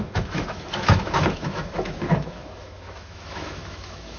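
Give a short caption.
A person clambering out through a small window opening in a wooden-walled room.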